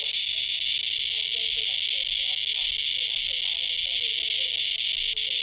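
SE International CRM-100 radiation monitor's audio clicking at a very high count rate, about 10,000 to 22,000 counts per minute. The clicks merge into one loud, steady high buzz, which switches on suddenly at the start. It signals strong gamma radiation from a person dosed with technetium-99m.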